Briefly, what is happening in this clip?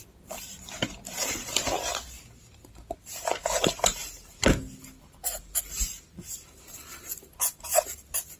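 A pen writing and drawing on a lined page of a spiral-bound notebook, close to the microphone: many short scratching strokes in quick runs.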